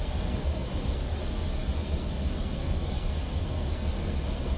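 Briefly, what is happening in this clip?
Steady noise inside an Airbus A320 flight deck on approach: a constant rush of air and engine noise, heaviest in the low rumble, with a few faint steady tones and no change in level.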